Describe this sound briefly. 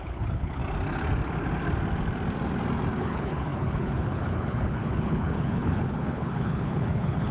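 British Rail class 37 diesel locomotive's English Electric V12 engine running as it draws in along the platform.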